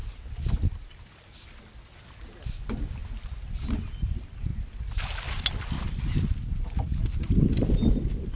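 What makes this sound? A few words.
wind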